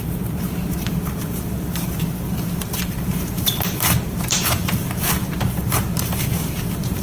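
Slime being kneaded and stretched by hand as soft clay is worked into it: faint sticky clicks and pops, with a quick cluster of sharper pops about three and a half seconds in.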